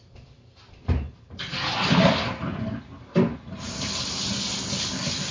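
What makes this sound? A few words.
water tap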